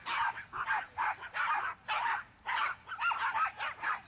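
Dogs barking and yipping in rapid succession, about three barks a second, with a few higher, drawn-out yelps about three seconds in.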